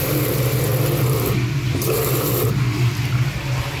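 Water from a commercial sink tap running into a ceramic basin and over the drain, in two spells with a short break, stopping a little under three seconds in. A steady low hum runs underneath.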